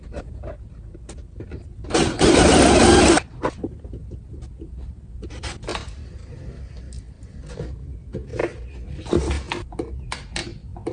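A cordless drill runs in one loud burst of about a second and a half, driving a screw into a painted wooden lid. Light knocks and clicks of the wooden piece being handled and set down on the bench follow, with a shorter, quieter burst near the end.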